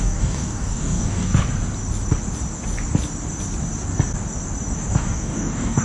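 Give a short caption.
Steady high-pitched insect chorus that keeps going without a break, with a dozen or so short sharp clicks at irregular moments.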